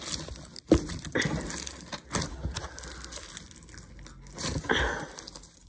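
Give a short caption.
Aluminium foil crinkling and tearing as hands squeeze and peel it off a lump of slime, in uneven crackly bursts.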